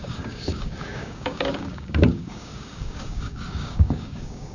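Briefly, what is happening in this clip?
Handling noise of an angler working his line on a floating plastic jetty: a few dull, low knocks.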